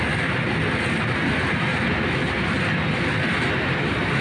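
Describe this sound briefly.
Large ventilation fan blower running under test, a loud, steady, even rush of air through its grille.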